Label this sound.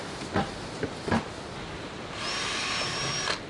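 power drill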